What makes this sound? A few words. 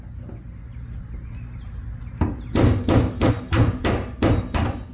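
hammer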